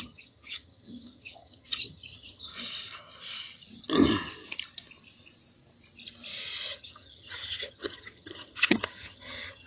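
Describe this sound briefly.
A person chewing and smacking while eating by hand, close to the microphone, with many small wet clicks.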